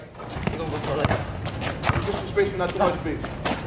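A basketball bouncing on an outdoor asphalt court, several sharp thuds at uneven intervals, among players' voices and shouts.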